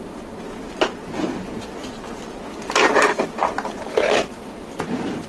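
Handling noise from a plastic-bodied handheld vibration tester and its hard plastic case: scattered clicks and knocks. There is a short clatter about two and a half seconds in, and a sharp click about a second later that is the loudest.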